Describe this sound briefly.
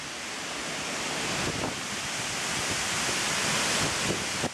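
Strong storm wind gusting through trees and buffeting the microphone, a rushing noise that swells and falls away in surges, dropping off sharply several times.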